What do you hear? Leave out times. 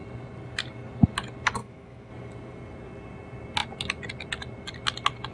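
Keystrokes on a computer keyboard.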